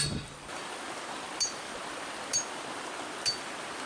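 A metal post driver strikes a copper-plated steel grounding rod once with a ringing metallic clang and a thud. A steady hiss follows, with light metallic pings about once a second.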